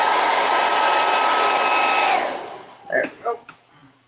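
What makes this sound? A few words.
hair dryer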